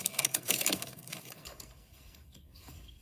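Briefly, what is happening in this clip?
Small plastic parts of a Toyota Corolla heater vent control knob assembly being handled.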